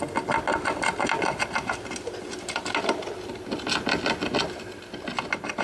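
Djungarian hamster gnawing and pulling at the metal bars of its wire cage: quick clicking rattles in several short bursts, with a light metallic ring. This is bar-biting, a hamster's way of asking to be let out.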